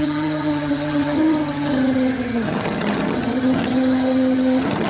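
QAV250 miniquad's brushless motors and propellers whining, heard through its onboard camera. The pitch falls about halfway through as the quad descends, then holds and creeps back up, with a gusty rushing of air on the microphone from then on.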